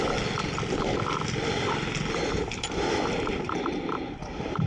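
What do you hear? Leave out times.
Hurried footsteps through dry, tall grass, the stalks swishing against clothing and gear, with small clicks and rattles of carried kit.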